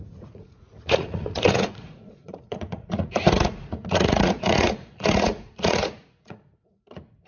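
Milwaukee M12 cordless ratchet run in about seven short bursts as it spins down and tightens the sway bar end-link nuts with a 16 mm socket.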